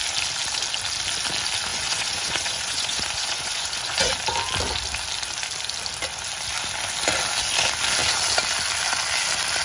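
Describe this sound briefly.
Sliced onions sizzling in hot oil in an iron kadai, with a spatula scraping and clicking against the pan now and then.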